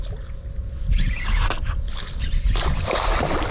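A hooked bass splashing and thrashing at the surface beside a boat as it is reeled in, getting louder from about two and a half seconds in, over a low rumble of wind on the microphone. A single thump about half a second in.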